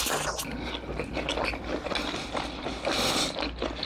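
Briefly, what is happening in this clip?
Close-miked eating sounds: a person biting and chewing pepperoni cheese pizza, with irregular crunches from the crust and wet chewing.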